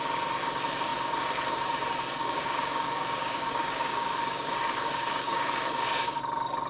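Airbrush blowing air alone to dry a freshly sprayed coat of grey paint: a steady hiss that cuts off about six and a half seconds in, over a steady whine.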